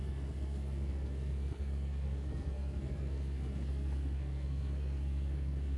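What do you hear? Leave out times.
Boat outboard motor running steadily at planing speed, a low drone with rushing water and wind over it.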